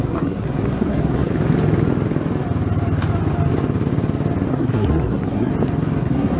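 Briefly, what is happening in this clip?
Small gasoline engine of a go-kart-style theme-park ride car running steadily while being driven, heard from the car's seat.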